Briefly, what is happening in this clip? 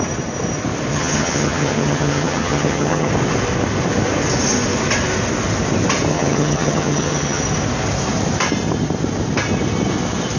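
Passenger train coaches rolling over rails, a steady rumble with clickety-clack from the wheels and several thin, high wheel squeals as the train runs over pointwork into a station, heard from the moving coach.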